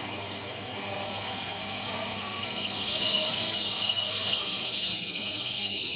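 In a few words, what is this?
extruder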